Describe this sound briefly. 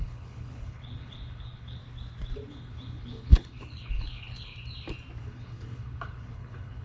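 Small birds chirping at a feeder in quick series of repeated high notes, several times over. Three sharp knocks stand out.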